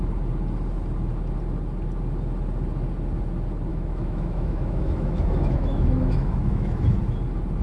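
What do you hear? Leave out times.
Vehicle engine idling, heard from inside the cabin as a steady low hum.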